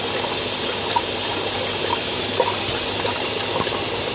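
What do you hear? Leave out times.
Steady splashing and trickling of water pouring from a pipe into an aquaponics tank.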